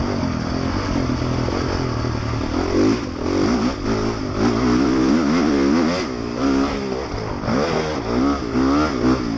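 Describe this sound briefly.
Honda motocross bike's engine heard close from an onboard camera, its revs climbing and dropping again and again as it is ridden hard around a dirt track.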